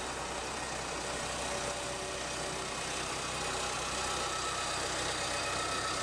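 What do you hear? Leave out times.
A 1995 John Deere 450G crawler dozer's diesel engine running steadily after a cold start.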